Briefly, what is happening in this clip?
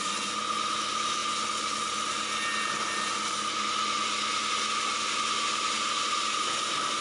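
Sawmill band saw running steadily with a constant high whine, its blade cutting through acacia logs and slabs.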